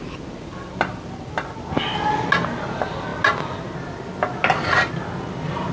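A metal knife tapping and scraping against a steel bowl as it works through solid butterfat. There are sharp, irregular clicks about once a second, a few of them ringing briefly, with a quick cluster about four and a half seconds in.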